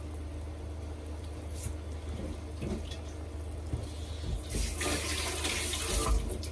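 Kitchen tap running into the sink for about two seconds, starting about four and a half seconds in, with a few clicks and knocks and one sharp knock near the end of the running water.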